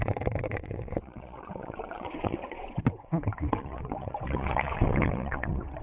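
Muffled underwater sound of swimming-pool water heard through a submerged GoPro camera: irregular gurgling, knocks and rushing as a swimmer moves past. It grows louder near the end, with bubbling as he blows air out through his nose.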